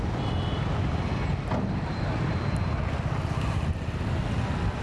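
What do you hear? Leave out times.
Steady engine and road-traffic rumble from vehicles close by, with a few short knocks.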